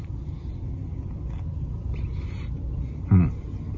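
A man chewing a mouthful of fried chicken biscuit, with faint soft chewing sounds and a short hummed 'mm' about three seconds in, over a steady low rumble.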